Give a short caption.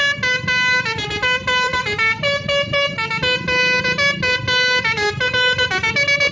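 A tour bus's basuri telolet horn set playing a fast tune of many short notes, several horn tones sounding together.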